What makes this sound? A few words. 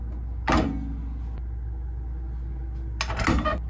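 gas stove igniter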